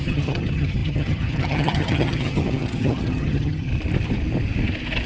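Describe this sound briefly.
Wind buffeting a GoPro camera's microphone on a mountain bike riding down a dirt singletrack, with scattered clicks and rattles from the bike and tyres over the rough trail.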